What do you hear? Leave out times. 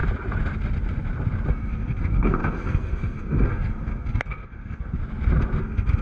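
Wind buffeting the microphone and water rushing past a rigid inflatable boat running at speed, with the hull slapping against waves several times. The twin Yamaha V8 four-stroke outboards hum faintly and steadily underneath.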